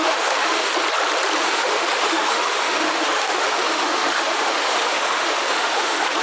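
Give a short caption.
Shallow rocky stream flowing steadily, water splashing and bubbling over stones in a small cascade, with almost no deep rumble.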